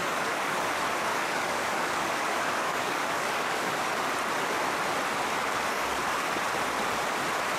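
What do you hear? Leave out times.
Fast-flowing Chehalis River floodwater rushing steadily, an even, unbroken rush of moving water.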